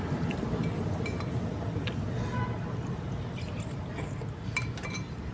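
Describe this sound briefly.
Metal spoon clinking and scraping against a bowl of bakso while eating: scattered light clinks.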